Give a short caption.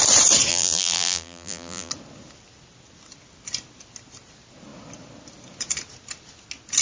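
Coloured foil wrapping crinkling and tearing as it is peeled off a small toy car.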